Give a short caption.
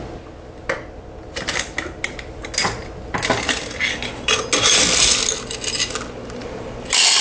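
Coffee beans rattling and clinking from a small metal cup into an espresso machine's grinder hopper in several loud spells.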